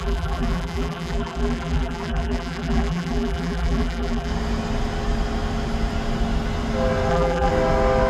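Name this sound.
train horn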